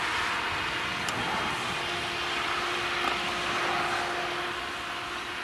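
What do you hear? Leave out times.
Claas Jaguar 970 forage harvester chopping sorghum and blowing it into a trailer, with the tractor pulling the trailer running alongside.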